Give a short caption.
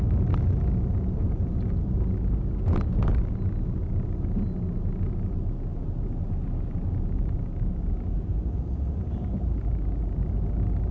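Road noise inside a moving car in city traffic: a steady low rumble of engine and tyres.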